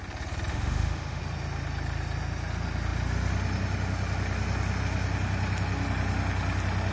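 Tractor diesel engine running. It grows louder about half a second in and then holds a steady low drone.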